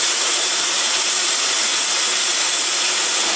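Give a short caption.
Steady high-pitched whine over a hiss from turbine-type machinery running on the flight line.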